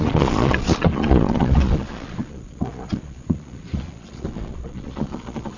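Handling noise close to the microphone: a sleeve brushes and rubs past for about two seconds, then scattered light clicks and taps of fishing gear being handled.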